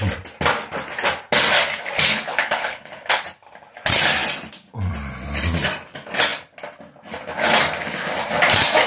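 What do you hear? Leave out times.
Plastic toy model engine cracking and crunching under a wedge sandal, its broken pieces clattering on the tile floor.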